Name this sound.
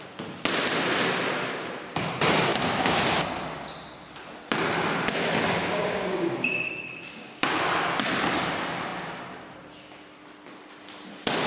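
punches on mitts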